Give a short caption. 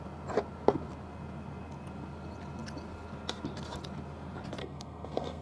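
Close-miked eating sounds: a mouthful of rice and adobo chicken eaten by hand being chewed, with scattered sharp mouth clicks.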